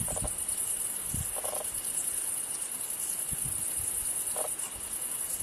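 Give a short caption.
Crickets chirring steadily in the background, with the close-up smacking and chewing of two hedgehogs eating wet pet food from a dish.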